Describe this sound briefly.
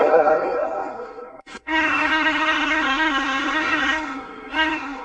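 Diesel locomotive air horns.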